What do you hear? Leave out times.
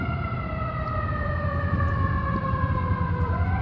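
Fire engine siren on a slow wail.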